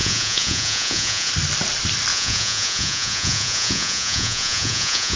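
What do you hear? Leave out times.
Sliced sarputiya gourd dropped into hot mustard oil in a kadhai.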